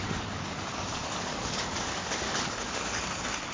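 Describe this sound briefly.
Honda Magna motorcycle's V4 engine idling steadily.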